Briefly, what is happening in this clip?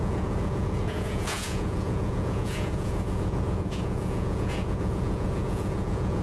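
Boat engine running with a steady low drone.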